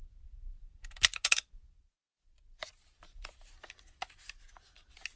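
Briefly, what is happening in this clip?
A paper magazine being handled.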